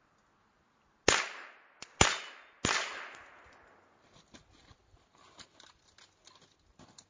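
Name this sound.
rifle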